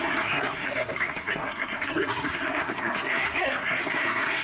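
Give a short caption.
A large flock of mallards quacking together, many short overlapping calls forming a continuous chorus.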